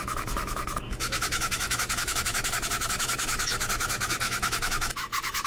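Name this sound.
paddle face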